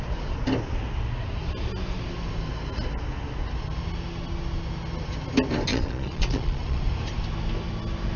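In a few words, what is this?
tow truck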